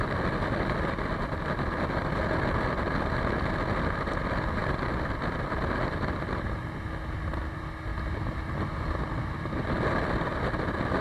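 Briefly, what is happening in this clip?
Motorcycle riding at highway speed: the engine runs under a constant rush of wind and road noise.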